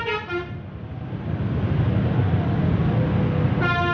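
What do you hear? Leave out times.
Basuri V3 telolet horn on a tour bus playing a fast tune of many short, changing horn notes.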